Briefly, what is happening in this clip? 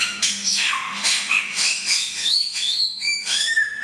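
Samyong songbird singing a continuous, rapid string of chirps, short up-and-down whistles and fast trills, with hardly a pause. A faint steady hum runs underneath.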